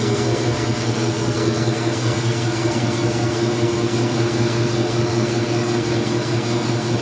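High-velocity metal floor fan running at a steady speed: an even rush of air with a constant motor hum and a faint steady tone above it.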